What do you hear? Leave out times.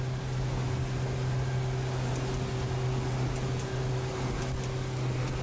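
Motorboat engine running at a steady cruising speed, a constant low drone over the rush of wind and water.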